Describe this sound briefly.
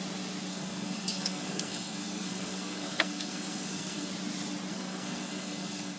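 Steady machine hum with a rush of air, like a shop fan or blower running.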